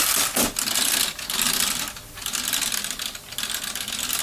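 Plastic LEGO Technic parts clicking and clattering as the model sports car is handled and turned over. There are a few sharp clicks in the first second, then a softer steady rattle.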